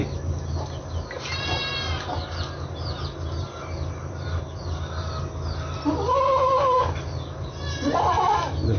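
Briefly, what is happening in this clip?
Three-day-old goat kids bleating as one is held and dosed with syrup: several separate cries.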